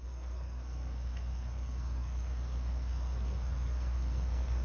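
Crickets chirping steadily in a high, evenly pulsing trill, over a low rumble.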